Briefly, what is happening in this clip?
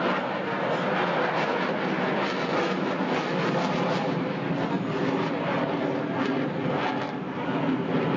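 Eurofighter Typhoon's twin Eurojet EJ200 turbofan engines heard in flight: a loud, steady jet roar.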